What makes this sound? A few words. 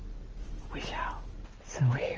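whispering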